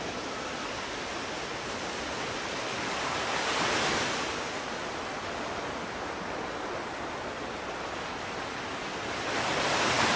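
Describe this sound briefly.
Sea waves surging and washing back.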